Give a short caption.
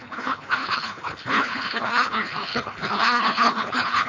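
A flock of domestic ducks, mostly white Pekins, quacking and chattering together, many calls overlapping without a break.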